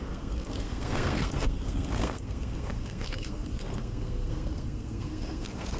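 Thin plastic ice-pop packets being handled while their mouths are folded and sealed: rustling and crinkling, loudest for about a second between a half and two seconds in, with scattered light clicks and jingles.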